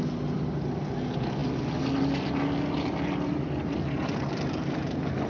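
Late model stock cars' V8 engines running as a pack of cars circles the oval, a steady engine drone with one car's note louder and rising a little around one and a half to two and a half seconds in.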